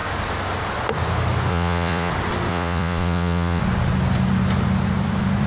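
A single sharp click about half a second in, followed by a low, steady motor-like hum over a background hiss; the hum grows slightly louder.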